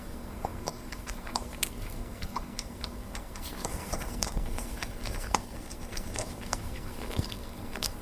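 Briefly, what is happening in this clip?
A person biting and chewing a slice of pizza, picked up close on a clip-on lapel microphone: many small, irregular mouth clicks and smacks.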